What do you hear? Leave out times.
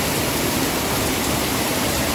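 Heavy rain falling steadily on leafy trees: a loud, dense, even hiss.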